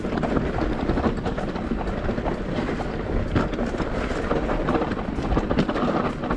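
Rocky Mountain Instinct full-suspension mountain bike rolling down a stony singletrack: tyres crunching over loose rocks and the bike rattling, a dense, continuous clatter of small knocks.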